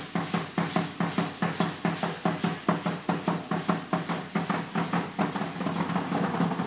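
Danza azteca percussion: a drum and the dancers' ankle rattles keep an even beat of about three to four strikes a second. In the last couple of seconds the beat blurs into a more continuous rattle.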